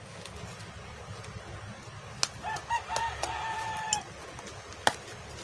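A rooster crowing once, starting about two seconds in: a few short notes and then a longer held one. Two sharp snaps, about two and a half seconds apart, come from cardboard and tape being torn off a parcel.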